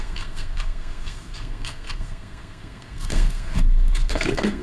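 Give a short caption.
Desk handling noises: scattered light clicks and rustles.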